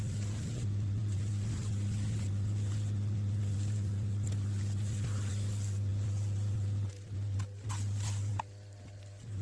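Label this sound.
potter's wheel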